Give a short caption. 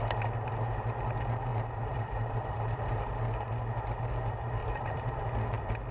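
Steady riding noise from a handlebar-mounted GoPro Hero 4 on a moving bicycle: loud low wind rumble on the microphone mixed with tyre and road vibration, with a few faint ticks.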